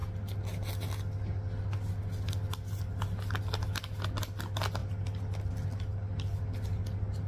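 Scissors snipping open plastic instant-noodle seasoning sachets, with many small crinkles and rustles of the packets throughout, over a steady low hum.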